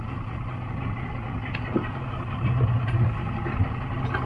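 Steady low hum of a boat's twin outboard motors idling, with a few faint knocks.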